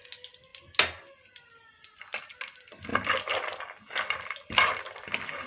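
Almonds being stirred in a heavy frying pan with a wooden spatula as they toast in a spoonful of oil: a dry rattling and scraping in repeated strokes from about three seconds in. A single sharp knock comes earlier, about a second in.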